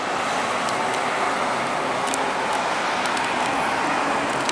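Steady road traffic noise from cars on a city street and an elevated expressway, with a few faint ticks.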